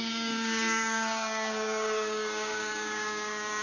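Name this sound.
model airplane engine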